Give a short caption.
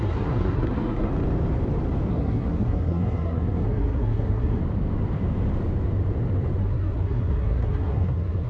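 Motorcycle running at steady road speed, heard from the moving bike as a constant low engine note under a steady rush of wind and road noise.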